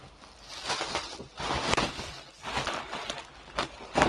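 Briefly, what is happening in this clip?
Bubble wrap being pulled and crumpled by hand: continuous crinkling with irregular sharp cracks.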